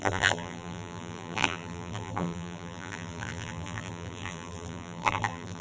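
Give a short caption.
Rigid cardboard gift box and inner tray handled on a wooden table: pieces pulled apart, slid and set down, giving a few short knocks and scrapes spread through, over a low steady hum.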